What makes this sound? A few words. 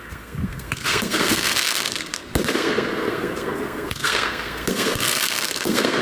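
firework battery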